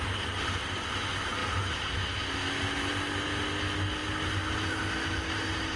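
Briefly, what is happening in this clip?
Motorcycle riding at road speed, its engine running steadily under heavy wind rush on the rider's microphone.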